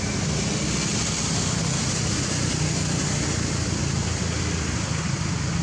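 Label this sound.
background noise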